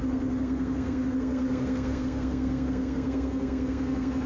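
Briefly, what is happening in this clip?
Amphibious ultralight gyroplane in cruising flight: its engine runs at a constant power setting, a steady drone with one strong hum and a low rumble of air and rotor underneath.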